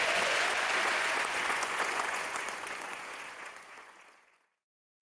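Audience applause, many people clapping, fading out over about four seconds and ending in silence near the end.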